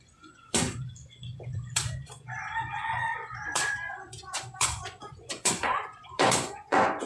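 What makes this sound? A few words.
ball kicks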